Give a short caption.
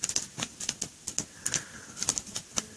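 Wood campfire crackling faintly.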